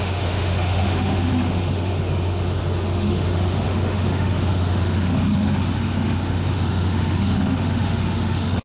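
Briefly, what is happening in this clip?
Diesel engine of a Mercedes-Benz concrete mixer truck running steadily at idle, a deep even hum.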